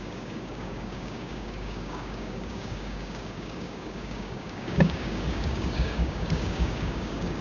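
Steady hiss and low mains hum of an open courtroom microphone feed, broken by a single knock about four and a half seconds in, followed by soft irregular low bumps of handling or movement.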